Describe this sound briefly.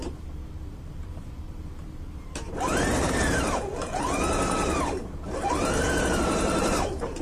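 Husqvarna Viking sewing machine stitching a seam in several short runs, its motor whine rising and falling in pitch as the speed changes. After the last run come scattered light clicks.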